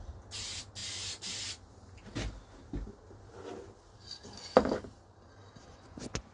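Aerosol spray paint can hissing in two short bursts about half a second in, light passes of a first coat onto a plastic RC body. Handling knocks and clicks follow, the loudest a sharp click about four and a half seconds in.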